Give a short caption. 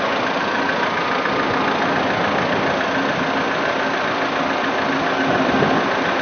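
Steady hum of street traffic and idling car engines, even throughout with no revving.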